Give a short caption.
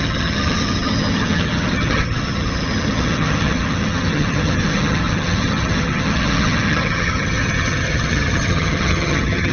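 The Case A504BDT six-cylinder turbo diesel of a 1977 Case 1570 tractor idling steadily. A faint high whistle drifts up and down through much of it.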